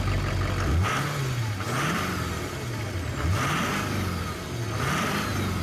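A vehicle engine revving up and down repeatedly, its pitch rising and falling about four times.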